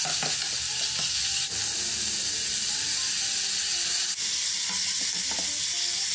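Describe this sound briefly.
Minced garlic and ground pork sizzling in hot oil in a nonstick wok, stirred with a wooden spatula that scrapes and taps against the pan.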